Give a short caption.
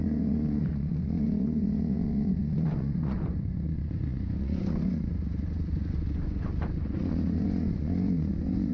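Dirt bike engine running loud under constant throttle changes, its pitch rising and falling again and again as it is ridden over a rocky trail. Now and then there are sharp clattering knocks from stones and the bike's chassis.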